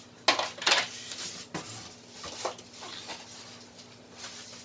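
Folded Uppababy Vista stroller frame, aluminium with plastic joints, clanking and clicking as it is lifted out of its cardboard box and handled. There are several sharp knocks in the first three seconds, then a few quieter clicks.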